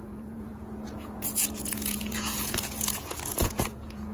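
Clear plastic photo-album sleeves crinkling as they are handled, with a couple of sharp clicks, the loudest about three and a half seconds in, over a steady low hum.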